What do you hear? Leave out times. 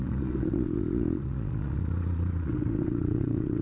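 Motorcycle engine running while being ridden.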